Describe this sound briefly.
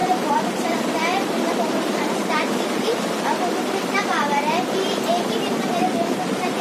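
A girl's voice, over a steady background hiss.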